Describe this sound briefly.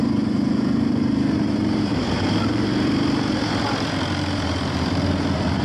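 ATV engine running as the quad rolls slowly along a farm track, its pitch rising and falling with the throttle.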